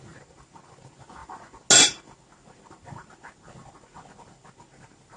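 Soft, faint rustling of buttered kadayıf pastry strands handled and pressed into a small cup, with one sharp clink of a metal spoon set down against a bowl about one and a half seconds in.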